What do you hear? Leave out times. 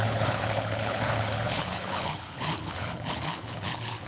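Lifted mud-bog truck engines running and revving, their pitch rising and falling repeatedly as they work through deep mud.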